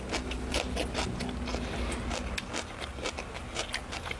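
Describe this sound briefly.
Close-miked eating.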